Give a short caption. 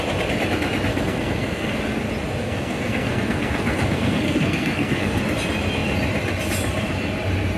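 A train passing on the mainline track, with a continuous rolling noise of wheels on rail that holds steady throughout.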